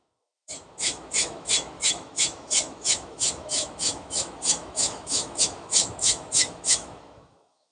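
Steel wire brush scrubbing a brake caliper bracket in quick back-and-forth strokes, about three a second, each a short scratchy rasp. The scrubbing starts just under a second in and trails off near the end.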